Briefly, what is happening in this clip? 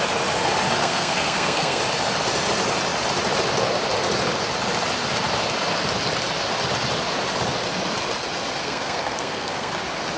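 A train running on its rails.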